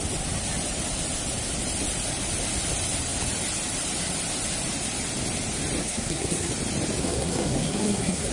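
Ocean surf breaking and washing up a beach, with wind rumbling on the microphone.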